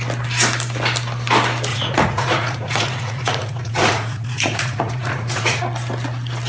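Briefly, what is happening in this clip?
Cardboard-and-plastic toy blister pack being pried and torn open by hand: irregular crinkling of plastic and tearing of cardboard.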